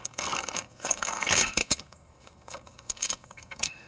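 A plastic bag of small metal mounting hardware rustling open, then the steel parts clattering and clinking against each other and into a metal magnetic parts bowl, loudest about one and a half seconds in, with a few separate clicks after.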